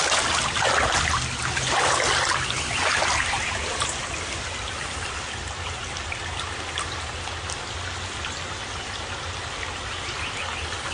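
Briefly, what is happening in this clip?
Creek water trickling.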